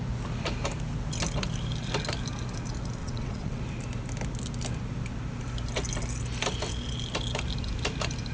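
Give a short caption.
Scattered small clicks and light metallic taps from handling the motorcycle's rear brake bleeder valve and its clear bleed hose, over a steady low hum.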